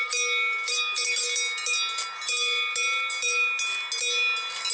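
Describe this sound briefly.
Many bells on a flock of sheep clanking continuously: a dense, irregular jangle of metal strikes over several overlapping ringing tones.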